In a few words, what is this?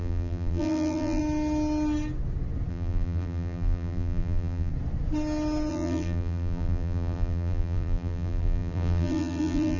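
train horn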